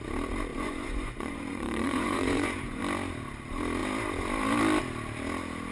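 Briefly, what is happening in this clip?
Dirt bike engine revving up and down as it is ridden over rough trail, with knocks and rattles from the bike along the way.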